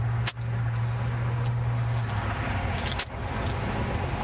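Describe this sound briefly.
Wind buffeting the camera microphone.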